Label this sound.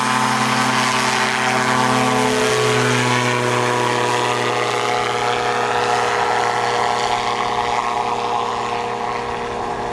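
gyroplane engine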